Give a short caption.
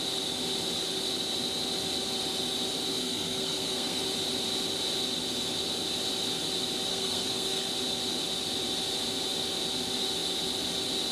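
Mazak Quick Turn 200MS CNC turning center running without cutting: a steady machine hum with a high whine and several held tones.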